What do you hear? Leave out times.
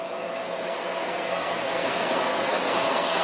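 German freight train passing close by, hauled by a red Deutsche Bahn diesel locomotive.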